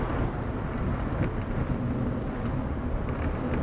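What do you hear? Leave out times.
Steady noise of car traffic driving alongside, heard from a moving bicycle, with wind buffeting the microphone as a low, fluttering rumble.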